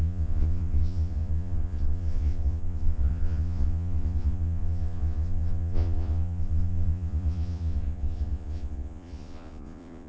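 Low rumble of a minivan driving slowly over a rough yard, heard from inside the cabin, with one knock about five and a half seconds in. The rumble dies down from about seven and a half seconds in.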